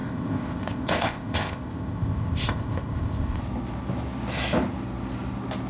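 Handling noises: a few sharp knocks and taps close together about a second in, then rustles, as sheets of paper are put aside and a ukulele is picked up, over a steady low hum.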